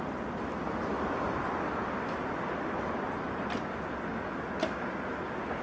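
Steady outdoor background noise, wind or distant traffic, with two faint knocks from a digging tool striking the ground, about two-thirds of the way in and near the end.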